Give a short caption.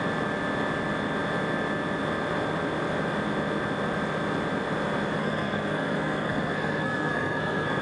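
Steady drone of a BushCaddy R-80 floatplane's Rotax 912 flat-four engine and propeller in cruise, heard from inside the cockpit.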